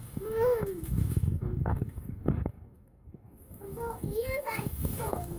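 A young child's voice making short high-pitched vocal sounds, not words, in two bursts: one near the start and a longer one in the second half. In between there is a low rumbling noise with a few knocks.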